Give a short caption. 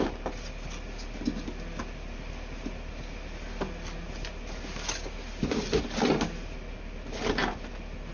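Scattered knocks, thumps and scuffs from an empty cardboard box being handled and moved by a toddler.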